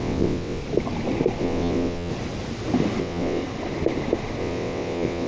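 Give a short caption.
Water splashing and dripping around a perforated metal sand scoop being worked and lifted in shallow water, with a scattering of short, sharp plops as water drains through its holes.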